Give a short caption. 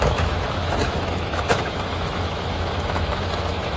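HO scale model train running, pulled by two diesel locomotives: a faint steady rolling hum of wheels on track and locomotive motors, with a few light clicks scattered through it.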